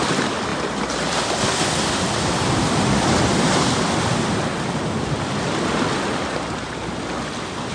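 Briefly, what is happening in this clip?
Sea waves breaking and splashing over shoreline rocks.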